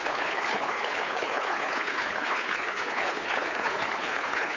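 Audience applauding steadily, the even clatter of many hands clapping at once.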